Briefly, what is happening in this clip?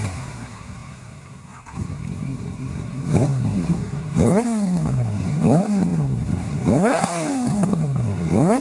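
Yamaha FZ8's inline-four engine blipped repeatedly while stationary through its quiet stock exhaust: a dozen or so quick throttle blips, each a short rise in revs that falls back to idle.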